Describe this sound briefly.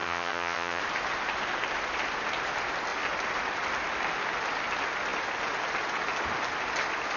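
Large audience applauding steadily in a concert hall: a dense, even clapping.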